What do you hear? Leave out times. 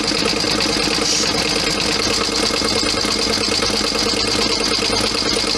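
Brother Innov-is computerised embroidery machine stitching out a design, the needle running at a fast, even rate while the hoop carriage moves the fabric.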